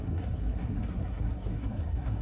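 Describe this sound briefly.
Inside the cabin of a 1984 Mercedes 300SD (W126) rolling at about 20 mph: a steady low rumble.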